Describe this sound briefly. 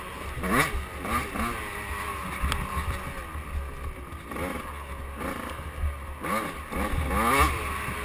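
KTM 85cc two-stroke dirt bike engine revving up and down over and over as the rider works the throttle along a twisting trail, with heavy wind rumble on the microphone and scattered knocks from the bike hitting bumps.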